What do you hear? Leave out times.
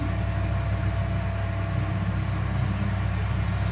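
A steady low hum.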